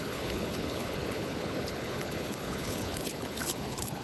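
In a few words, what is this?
seashells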